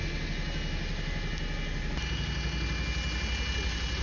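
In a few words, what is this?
bus engine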